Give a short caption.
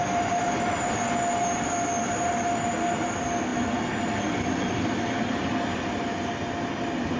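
Passenger coaches of a locomotive-hauled train running past at speed: a steady loud rush and rumble of wheels on rails.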